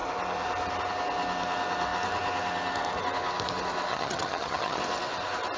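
1:32 scale Burlington Zephyr model train running steadily along the track, its electric motor and gearing giving a continuous whirring whine, with a few sharp clicks from the wheels on the rails.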